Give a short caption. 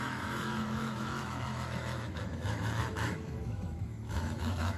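Monster truck engine revving hard as the truck drives through the mud and over a dirt ramp, its pitch rising and falling with the throttle several times.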